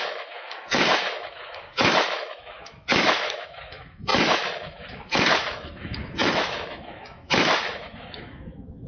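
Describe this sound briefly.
Shadow Systems DR920 9mm pistol firing about fourteen single shots, each ringing out briefly. The first few are unevenly spaced.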